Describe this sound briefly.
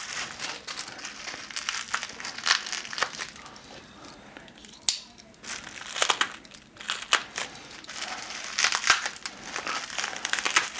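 Silver plastic packing wrap crinkling and crackling as it is unwrapped by hand from a telescope's carry handle.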